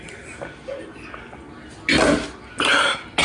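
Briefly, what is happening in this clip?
A young man coughing and clearing his throat in a dozen or so short, sharp bursts.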